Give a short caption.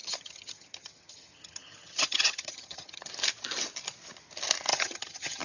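A foil trading-card pack wrapper being torn open and crinkled by hand.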